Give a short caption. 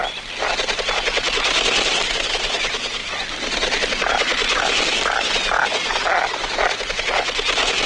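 Fast, even whirring of a goosander's wingbeats in flight, swelling and fading several times.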